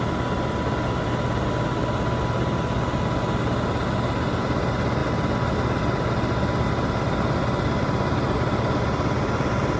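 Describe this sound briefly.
Steady engine and airflow drone inside an aircraft cabin, with a low hum and a constant high whine.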